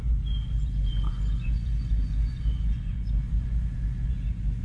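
Outdoor background: a steady low rumble, with a few short, high bird chirps scattered through.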